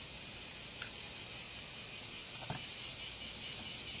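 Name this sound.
cicada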